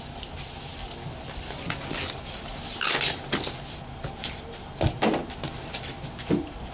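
Whiteboard eraser rubbing across a whiteboard, with the longest and loudest wipe about two and a half seconds in. It is followed by a few sharp knocks and clicks a couple of seconds later.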